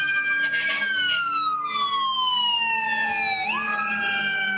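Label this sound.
fire engine siren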